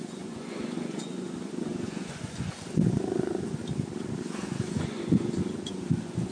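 Domestic cat purring steadily, very close to the microphone, with two brief louder sounds about three and a half and nearly five and a half seconds in.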